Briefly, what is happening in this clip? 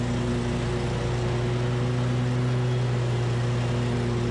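Hustler Super S stand-on mower's V-twin engine running steadily at mowing speed with the blades engaged, a constant hum with only slight variations as it cuts grass.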